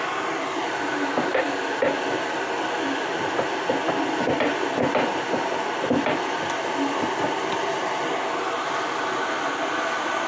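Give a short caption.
A steady hum runs throughout, with scattered light knocks and taps as rice-dough balls are set onto a banana leaf inside an aluminium steamer pot.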